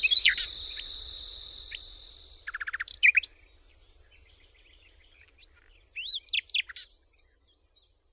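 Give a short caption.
Outdoor nature ambience.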